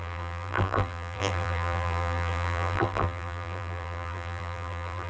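Computer mouse button clicked twice, about two seconds apart, each click a quick press-and-release pair, paging forward through a document. A steady low electrical hum runs underneath.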